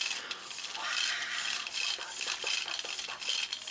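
Handling noise as a plastic mermaid doll is waved by hand: a rubbing swish about once a second, with light clicks in between.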